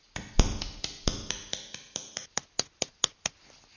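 Hand claps: a dense, loud run of claps at first, then single sharp claps about five or six a second that stop about three and a half seconds in.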